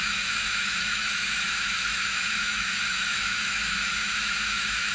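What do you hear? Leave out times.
Diamond DA40 NG light aircraft's Austro turbodiesel engine and propeller running at steady power in flight, a loud, unchanging drone with a strong hiss.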